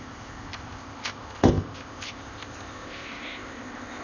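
A vehicle engine idling with a steady low hum, and one heavy thud about one and a half seconds in.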